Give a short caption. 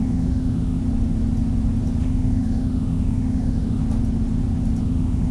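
Steady low background hum with a strong, unchanging low tone and no speech, with a couple of faint clicks.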